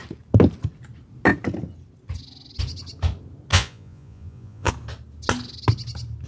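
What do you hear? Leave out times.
A hatchet splitting dry firewood into kindling on a log chopping block: about eight sharp wooden chops, unevenly spaced.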